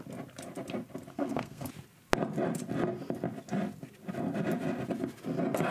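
Close handling noise of fingers twisting thin craft wire around the neck of a glass bottle: a run of small, irregular scratches and rustles. A single sharp click a little past two seconds in follows a brief near-silent gap.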